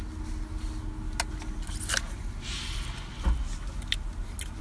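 Soda being sipped through a plastic straw from a fast-food cup, with a few sharp clicks and one louder knock a little past halfway, over the steady low rumble of a car interior.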